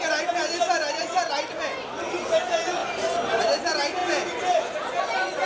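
Many voices chattering and calling out at once, overlapping so that no words stand out: a crowd of press photographers.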